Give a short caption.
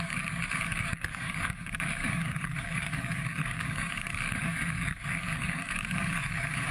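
Skis running and carving over groomed snow, heard from a camera mounted on the ski: a loud, continuous rushing hiss and rumble, with many small clicks and knocks from the snow surface.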